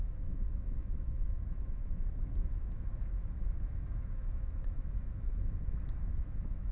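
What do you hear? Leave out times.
Steady low rumble of a large car ferry's diesel engines as it passes under way, with a faint machinery hum and wind buffeting the microphone.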